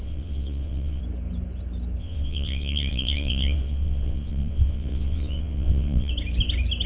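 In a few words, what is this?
songbird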